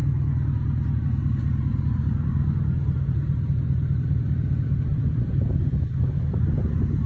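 BMW 745 engine idling with a steady, low rumble.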